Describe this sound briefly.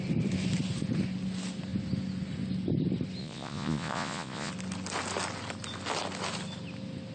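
Distant petrol lawn mowers droning steadily, with intermittent rustling close to the microphone.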